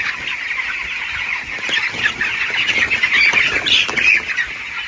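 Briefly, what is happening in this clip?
Continuous massed peeping and clucking of a large flock of broiler chickens, a dense steady chorus with louder single calls standing out now and then.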